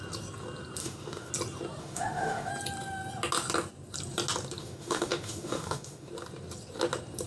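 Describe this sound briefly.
Biting and chewing hard fired terracotta pot shards, a run of sharp crunches and cracks.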